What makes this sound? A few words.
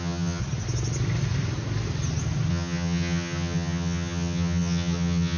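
vehicle engine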